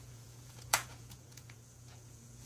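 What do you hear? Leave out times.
Scattered clicks and taps of an iPad mini being handled on a workbench.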